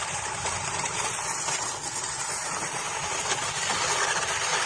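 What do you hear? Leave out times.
Small electric RC off-road car's motor and gearing whirring as it drives over dry leaves and dirt, with scattered clicks and crunches from the tyres.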